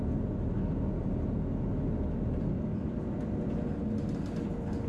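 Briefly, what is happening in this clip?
LiAZ-5292.65 city bus heard from inside: engine and drivetrain running, with scattered rattles.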